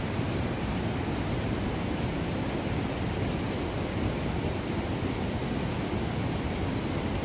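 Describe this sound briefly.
Rain-swollen stream rushing over boulders in white-water rapids: a loud, steady rush of water.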